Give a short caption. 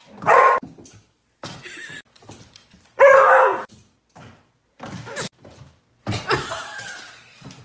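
A dog barking.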